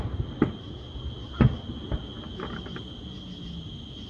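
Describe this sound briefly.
Distant aerial firework shells bursting.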